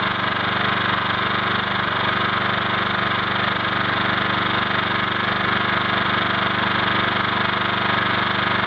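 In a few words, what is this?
dethatcher engine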